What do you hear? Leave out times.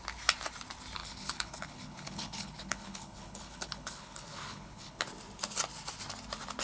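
A folded sheet of origami paper being handled and creased by hand: faint, irregular crinkling with many small crisp paper clicks.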